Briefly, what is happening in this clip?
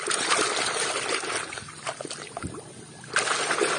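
Water splashing and sloshing in a plastic basin as a hand scrubs a muddy toy bus under the surface.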